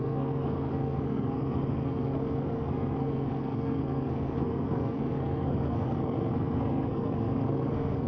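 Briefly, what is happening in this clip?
Light helicopter in cruising flight, heard from inside the cabin: a loud, steady drone of engine and rotors with several constant tones.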